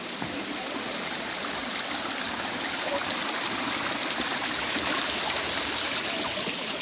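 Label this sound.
stream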